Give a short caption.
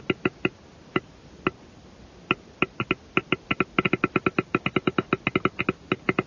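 A string of short, clipped whitetail buck grunts, a tending-grunt call: a few spaced grunts.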